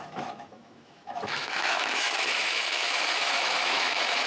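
Dry peas poured from a paper bag into the sheet-metal hopper of a two-row hand seeder: a steady rushing hiss that starts about one and a half seconds in, after a few light clicks.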